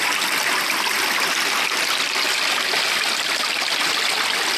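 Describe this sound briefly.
Shallow forest river running over rocks and stones, a steady babbling rush of water.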